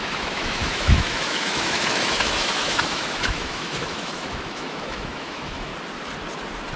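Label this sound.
stream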